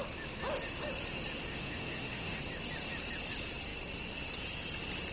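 Crickets chirping in a steady, continuous chorus, with a faint run of quick repeated chirps over about two seconds in the middle.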